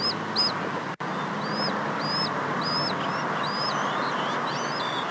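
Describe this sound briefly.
High, thin bird chirps.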